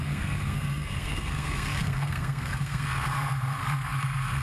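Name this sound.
airplane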